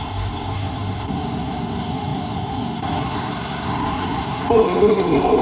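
Swan DRS-210-30 30-litre air compressor running steadily as it fills its tank from empty, its hum shifting abruptly in pitch and loudness a few times. Right at the end a hiss of air starts as it reaches full pressure and cuts out.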